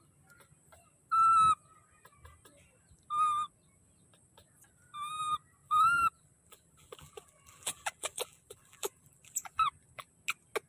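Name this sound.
monkey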